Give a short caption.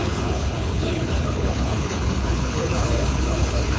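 Dense city street traffic: a steady wash of engines and road noise.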